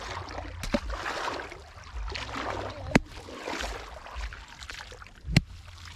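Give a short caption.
Water splashing and trickling in uneven bursts as a fishing net is worked through shallow pond water, with a few sharp knocks.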